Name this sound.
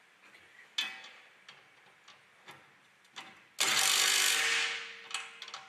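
impact wrench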